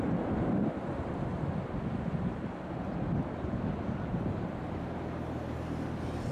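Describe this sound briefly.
Boeing 777-300ER's GE90 jet engines making a deep rumbling roar as the airliner rolls down the runway, mixed with wind buffeting the microphone.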